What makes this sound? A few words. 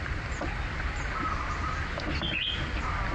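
bird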